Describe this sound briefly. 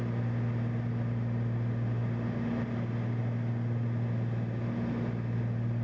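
Engines and propellers of a twin-engine light aircraft in flight, heard from inside the cabin: a loud, steady drone with a strong low hum.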